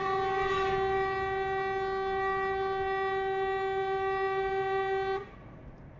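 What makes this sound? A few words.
vehicle horn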